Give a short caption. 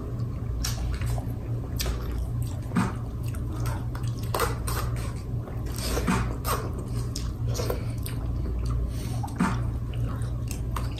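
A person chewing a mouthful of chicken tinola eaten by hand.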